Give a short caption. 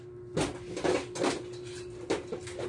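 Irregular sharp knocks and clinks of hard objects being handled, about eight in all, over a steady electrical hum.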